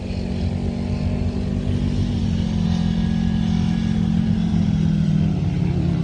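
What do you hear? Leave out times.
Polaris RZR XP 4 side-by-side's engine running steadily while driving, its pitch shifting slightly.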